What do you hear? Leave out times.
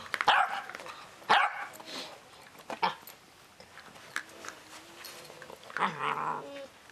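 Puppies barking and yipping in quick, short calls as they squabble over a milk bone.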